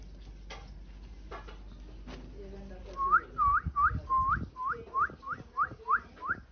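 A person whistling close to the microphone: a quick run of about ten short, clean whistles, each dipping and then rising in pitch, about three a second, after a few light clicks.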